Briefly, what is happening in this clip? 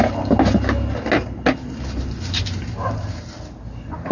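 Handling noises.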